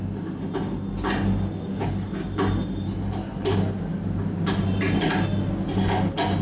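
A series of light, irregular clicks and taps as crisp, sugar-syrup-dipped fried bread toasts are handled and set down on a steel plate, over a faint steady hum.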